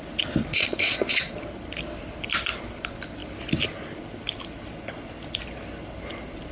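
Close-up eating of snow crab legs: sharp clicks and snaps of shell being cracked and picked, with mouth smacks and chewing. The loudest cluster comes about a second in, with another at about two and a half seconds and scattered clicks after.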